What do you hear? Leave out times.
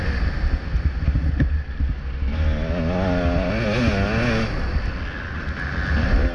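Motocross bike engine heard from on board, revving up and falling back over and over as the rider works the throttle and shifts gears, over a steady low rumble of wind noise on the microphone.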